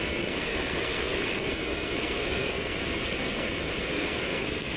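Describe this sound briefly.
Helicopter in steady flight: a constant dense rush of rotor, engine and airflow noise, heard from a camera mounted on the outside of the fuselage.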